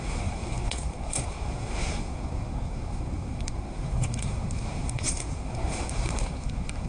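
Fishing pliers clicking and ticking against a hook while it is worked out of a pickerel's mouth, with two sharp clicks, about half a second in and about four and a half seconds in, and light rustling of handling between.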